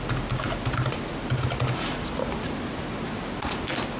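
Password being typed on a MacBook Pro's built-in laptop keyboard: a run of soft key clicks, then two louder key presses about three and a half seconds in.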